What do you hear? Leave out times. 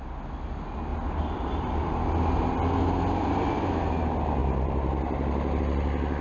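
City bus diesel engine running as the bus drives along, heard from inside the passenger cabin as a steady low hum.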